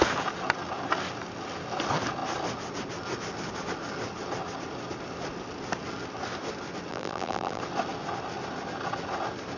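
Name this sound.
fabric rustling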